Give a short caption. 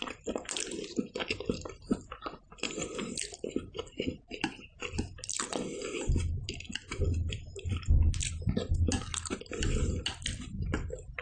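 A person chewing fried champignon mushrooms with her mouth close to the microphone: soft wet mouth sounds broken by many sharp little clicks and crunches at an irregular pace.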